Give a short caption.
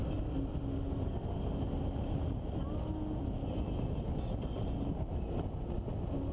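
Car engine and tyre noise heard from inside the cabin while driving on a wet road: a steady low rumble.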